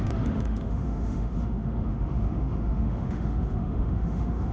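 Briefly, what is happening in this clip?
Cabin noise of a Toyota Hilux driving along a country road.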